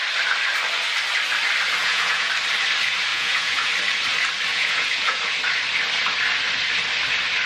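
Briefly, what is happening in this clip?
Hot oil in a wok crackling and spitting irregularly as garlic cloves fry, with a few sharp clicks.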